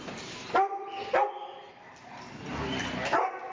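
A dog barking: two loud barks about half a second in, half a second apart, and another bark near the end.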